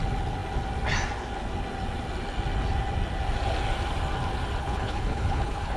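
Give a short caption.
Wind rumbling heavily on the microphone of a camera on a moving bicycle.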